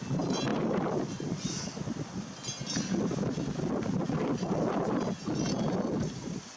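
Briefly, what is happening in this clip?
Loud, irregular rustling and buffeting right at the microphone, coming in uneven surges: spruce branches brushing against the camera, with wind on the microphone.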